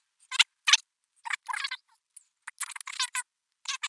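A man's voice played back several times faster than normal: high-pitched, squeaky and unintelligible, in short chattering spurts with brief gaps between them.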